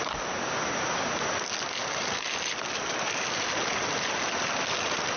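A thin plastic food tray is set down into a plastic heating tray with a click, then light crackling as it is settled in place, over a steady high hiss.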